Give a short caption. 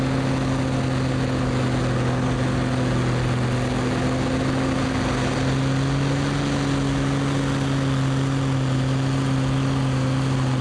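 Pulling tractor's engine running flat out under load as it drags the sled down the track, a loud steady drone whose pitch sags slightly as the run goes on.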